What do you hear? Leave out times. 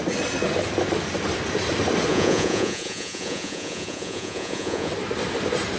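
Open-top hopper cars of a long freight train rolling past close by: a steady rumble and rattle of steel wheels on rail, with high wheel squeal.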